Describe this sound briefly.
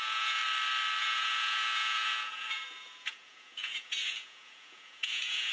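Digitrax DCC sound decoder in an Atlas SD7 model diesel locomotive, played through its upgraded larger speaker.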